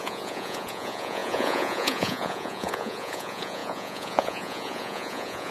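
Steady water noise, sloshing and splashing, with a few scattered clicks and knocks; one sharper knock comes about four and a half seconds in.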